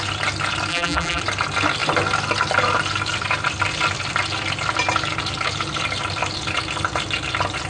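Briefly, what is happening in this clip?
Hot oil sizzling and crackling steadily in a metal pot, frying a tempering of mustard seeds, cumin, ajwain, chopped garlic and whole red chillies.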